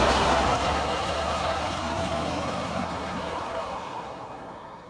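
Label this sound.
wind machine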